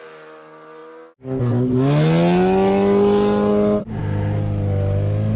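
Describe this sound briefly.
Classic VAZ Zhiguli four-cylinder engine revving hard while the car drifts on snow.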